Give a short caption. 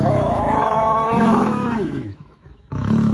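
Lions growling and snarling in repeated loud bouts, with short pauses between them.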